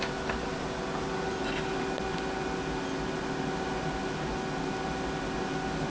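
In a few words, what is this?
electrical hum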